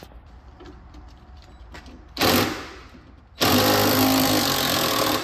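Cordless impact driver hammering in a short burst, then again for about two seconds, backing rusty screws out of a truck's inner fender liner.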